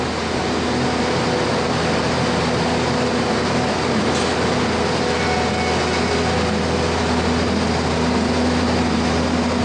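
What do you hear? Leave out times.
Mensch sand bedding truck running with its side conveyor belt going, throwing sand into freestalls.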